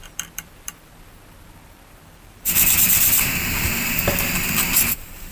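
A few faint clicks, then about two and a half seconds in, a couple of seconds of scratchy rubbing with fast strokes at the start, as a small dark abrasive pad is worked by hand against a handmade glitter-coated lure body.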